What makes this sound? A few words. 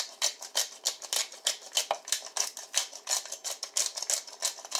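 pepper grinder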